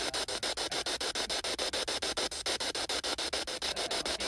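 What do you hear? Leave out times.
Spirit box (ghost box) sweeping through radio frequencies: loud static chopped in a rapid, even rhythm, with faint snatches of broadcast sound between the chops.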